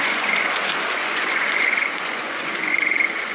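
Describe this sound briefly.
Frogs calling from flooded rice paddies.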